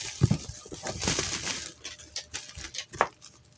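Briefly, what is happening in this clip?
Shiny black plastic wrapping crinkling and rustling as it is pulled off a cardboard box, with scrapes and knocks of the box being handled.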